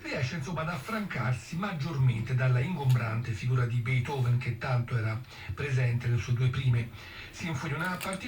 Wednesday March 11 2020. Following yesterday evening recording: walking in the square market at Piazza Madama Cristina, district of San Salvario, Turin the morning after emergency disposition due to the epidemic of COVID19.
Start at 11:50 a.m., end at h. 12:15 p.m. duration of recording 25'1O''
The entire path is associated with a synchronized GPS track recorded in the (kml, gpx, kmz) files downloadable here:
11 March 2020, ~12:00